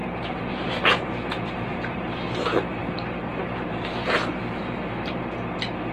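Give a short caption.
Bites, slurps and chewing of juicy watermelon flesh eaten off the rind: irregular short crisp bites and wet smacks.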